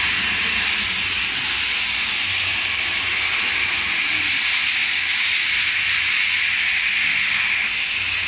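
Tiger nut peeling machine running: a loud, steady rushing hiss. Near the end a lower motor hum rises in pitch and settles into a steady drone.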